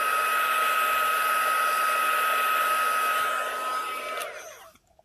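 Small handheld electric stirrer whirring steadily with one constant whine as its wire whisk mixes white colorant in a plastic cup of resin. It is switched off about four seconds in and winds down to a stop.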